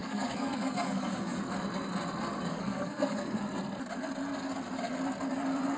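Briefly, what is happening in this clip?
Small electric motor and gears of a 1/10-scale RC crawler whining, the pitch wavering up and down with throttle, over scraping and rumbling of the tyres on the ground.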